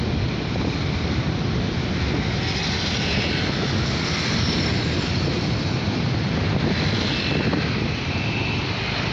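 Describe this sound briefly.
Steady engine drone and road noise heard from a vehicle moving through street traffic, with no big changes throughout.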